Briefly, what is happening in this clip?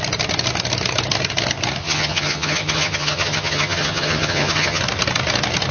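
A 1970 Chevrolet 400 small-block V8 with 041 heads, on a run stand, running steadily at idle through short open exhaust pipes.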